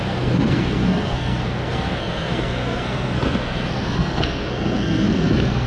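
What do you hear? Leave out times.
Wind buffeting the microphone high over the sea.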